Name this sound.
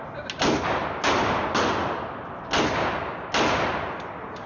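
gunshot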